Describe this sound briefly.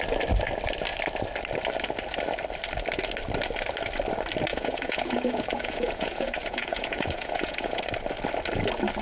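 Water heard through a camera held underwater while snorkelling: a steady, muffled rushing.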